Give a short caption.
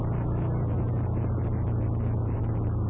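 Motorcycle engine running at steady revs while riding, heard from on the bike as a steady low hum with wind and road noise over it.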